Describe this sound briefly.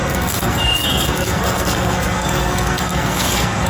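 A pizza-cutter wheel rolling through a crisp grilled sandwich, giving a few short faint crunches over a steady background hum.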